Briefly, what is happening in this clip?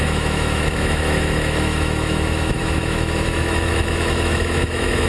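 Ducati Hypermotard's L-twin engine and exhaust heard close up from the rear fender while riding.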